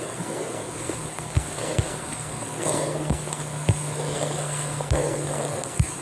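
Irregular light taps on a tablet touchscreen, about eight over several seconds, over a faint steady low hum.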